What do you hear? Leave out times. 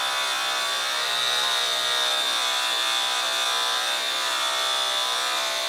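Electric buffer spinning an orange/yellow airway buffing wheel loaded with cutting compound against an aluminum snowmobile tunnel, a steady high whine during the cutting step of polishing.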